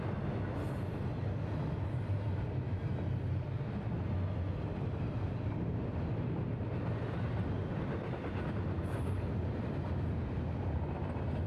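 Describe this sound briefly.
Union Pacific double-stack intermodal train rolling past: a steady rumble of steel wheels on rail.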